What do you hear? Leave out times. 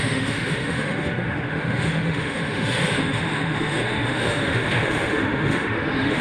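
Sonalika DI 60 tractor's diesel engine running steadily under load while pulling a rear-mounted trencher that cuts a trench through the soil.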